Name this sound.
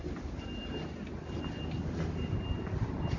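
reversing alarm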